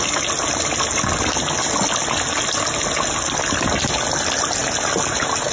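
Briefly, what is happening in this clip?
A steel pot of mutton curry simmering with a steady bubbling hiss, broken several times by short knocks as chunks of raw potato are dropped into it.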